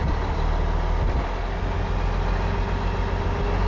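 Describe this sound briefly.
Heavy truck's diesel engine running as the truck moves slowly, its engine note stepping up and down several times, with a faint high whine that slowly rises and falls.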